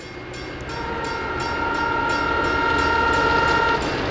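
Approaching diesel freight locomotive sounding its multi-note air horn in one long blast, from about a second in until near the end, over an engine rumble that grows louder. A quick, regular high dinging repeats throughout.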